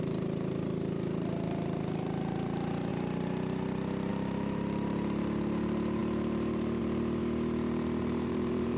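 Racing kart engine under full throttle, its pitch climbing slowly and steadily as the kart gathers speed.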